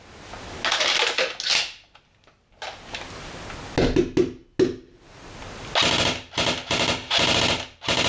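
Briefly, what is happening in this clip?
G&P M4A1 airsoft electric rifle firing repeated bursts of rapid, sharp clacking shots, with short pauses between the strings, running on a low battery.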